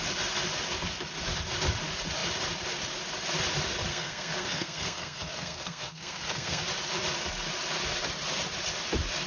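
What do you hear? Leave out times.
Thin black plastic bin bag crinkling and rustling as hands press and gather it, a continuous rustle that rises and falls.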